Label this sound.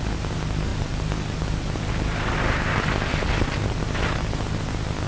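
soundtrack hiss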